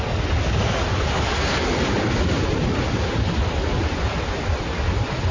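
Surf washing onto a sandy beach, with wind buffeting the microphone; the hiss of a wave swells up about two seconds in and then eases.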